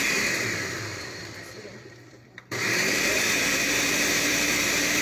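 Countertop blender blending a banana and almond-milk smoothie: the motor runs loudly, fades away as it winds down over a couple of seconds, then starts again suddenly about two and a half seconds in and runs steadily.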